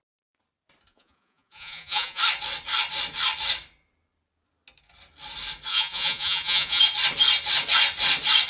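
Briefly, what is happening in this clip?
A hand deburring tool scraping burrs off the edge of a milled slot in a steel bracket, a steady scrape with short pauses. After two short silences, a hacksaw cutting through a steel threaded rod with even back-and-forth strokes.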